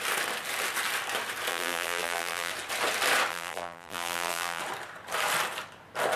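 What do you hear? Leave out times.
Baking parchment crinkling and rustling as hands crumple it and press it into a round metal springform cake tin, in irregular handfuls with short pauses.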